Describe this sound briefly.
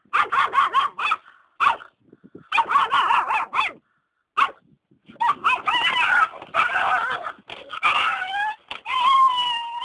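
A dog whining and yelping in a long run of high-pitched cries with short gaps between them.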